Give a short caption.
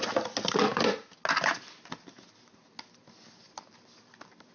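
Paper Burger King sandwich wrapper crinkling and tearing as it is handled and opened by hand, in irregular bursts with a few sharp clicks and quiet gaps between.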